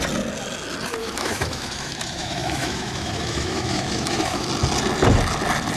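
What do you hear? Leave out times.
Skateboard wheels rolling over rough asphalt with a steady rumble, broken by sharp clacks and thuds of the board.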